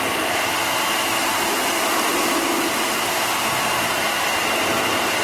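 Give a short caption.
Nine-head stone slab polishing machine running steadily: motors and abrasive polishing heads spinning on a stone slab, making an even whirring hiss with a faint high whine.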